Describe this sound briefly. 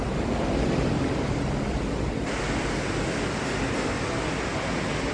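Steady background hiss and hum with faint, indistinct voices.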